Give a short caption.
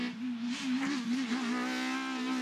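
Peugeot 306 Maxi Kitcar's naturally aspirated 2.0-litre four-cylinder rally engine revving hard through gear changes on several passes at speed, pitch climbing and dropping again and again.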